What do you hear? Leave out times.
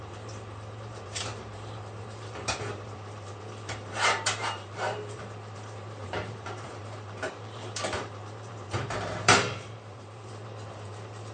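Metal rifle parts clinking and knocking as they are handled and worked by hand, in irregular single knocks with pauses between, over a steady low hum.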